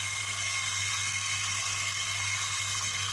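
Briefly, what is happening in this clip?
Homemade inverter buzzing steadily: a salvaged sound-system transformer driven from 12 V DC through a vibrating contact-point switch while it lights a 220 V bulb, with a low hum under a harsh high hiss.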